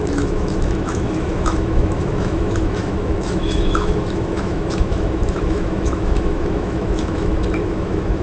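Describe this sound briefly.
Close-miked eating sounds: wet mouth clicks and chewing of rice pulao with yellow peas, with fingers squishing and scooping the rice on a steel plate. Scattered sharp clicks sit over a steady low hum.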